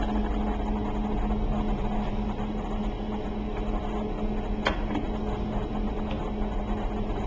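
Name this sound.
coffee machine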